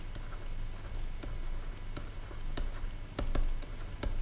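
Stylus writing on a tablet screen: an irregular run of small taps and scratches as words are handwritten.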